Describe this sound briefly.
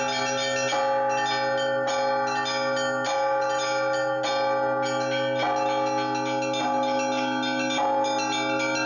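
Russian Orthodox church bell ringing (zvon), the fixed bells struck by hand-pulled clapper ropes: a fast, steady rhythm of strikes on the small bells over the long-sustained ring of the larger bells.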